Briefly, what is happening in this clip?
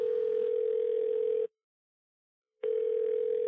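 Telephone ringback tone as heard by a caller through the line.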